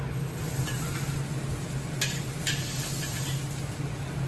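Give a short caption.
Fried Hokkien noodles frying in a large carbon-steel wok over a steady low roar.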